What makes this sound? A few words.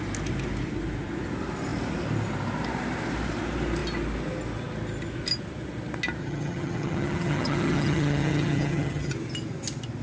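motor traffic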